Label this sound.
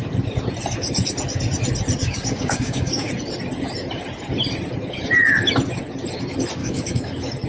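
bird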